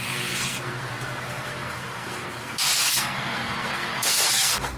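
Aerosol spray can hissing as cleaner is sprayed onto the corroded injector area of a car engine. It sprays for a short while, stops under a second in, then gives two short, louder bursts about a second and a half apart.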